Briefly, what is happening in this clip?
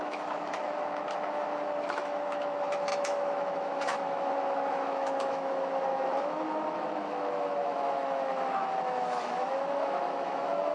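Mercedes-Benz O530 Citaro city bus heard from inside the passenger cabin while driving. Its engine and drivetrain drone steadily.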